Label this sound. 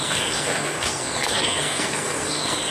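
footsteps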